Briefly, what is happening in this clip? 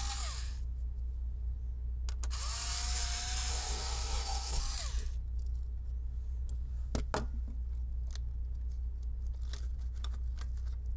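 Electric precision screwdriver backing out laptop motherboard screws.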